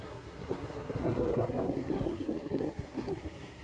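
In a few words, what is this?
wind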